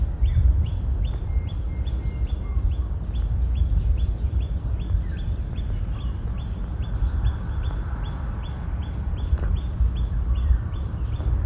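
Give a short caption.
Outdoor ambience of a steady low rumble, with an insect chirping in a fast, even rhythm through it.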